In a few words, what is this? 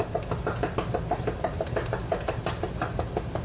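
seasoning shaker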